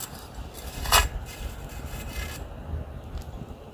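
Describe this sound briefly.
Chain and hooks of a steel tripod campfire grill clinking and rattling as the hanging cooking grate is handled and lowered over the fire.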